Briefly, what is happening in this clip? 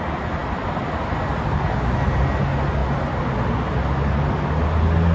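Steady outdoor traffic noise.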